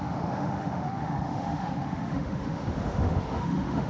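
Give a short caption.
Diesel farm tractor engine running steadily as it pushes a jet back, with wind buffeting the microphone.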